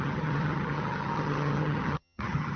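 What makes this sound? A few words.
traffic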